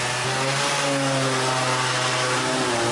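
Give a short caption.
Electric sheet sander running on a wooden countertop. Its motor pitch wavers.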